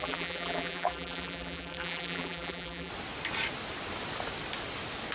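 Soft rustling and a few light, sharp clicks from hands working a small ice-fishing rod and its line, over a faint steady hiss.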